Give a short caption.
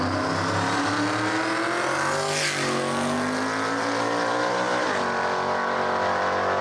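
Ford Cortina drag car's engine revving up and down with a light tyre squeal in a burnout.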